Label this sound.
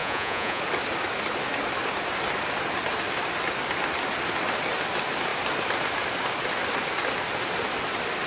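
frying oil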